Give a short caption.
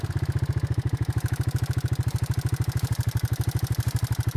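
Yamaha Moto 4 quad's single-cylinder four-stroke engine running under way.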